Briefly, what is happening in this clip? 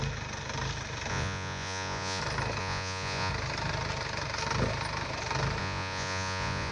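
Mahindra jeep's engine running at low speed as the four-wheel-drive jeep crawls over a loose rocky track, with a few sharp clicks along the way.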